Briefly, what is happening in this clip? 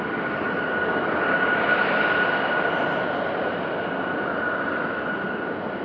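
Boeing 737-800's CFM56-7B turbofan engines running with a steady whine over a broad roar.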